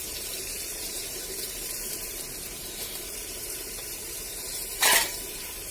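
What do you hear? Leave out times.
Washed mutton pieces sizzling as they hit hot oil and masala in a pot over a wood fire: a steady hiss.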